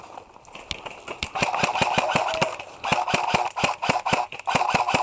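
Airsoft M416 replica rifle firing on full auto: rapid strings of sharp clicking shots, about eight to ten a second, in two or three bursts with short pauses between them.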